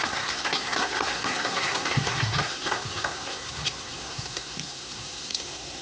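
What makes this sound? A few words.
clapping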